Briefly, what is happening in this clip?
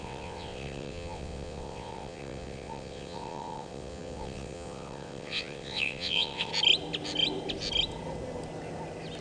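Waterhole bush ambience: frogs calling in a steady, regular pulse over a low hum.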